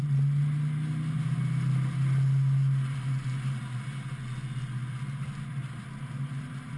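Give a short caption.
1991 Ford Mustang 5.0 V8 with an SLP cat-back exhaust, heard from the car itself.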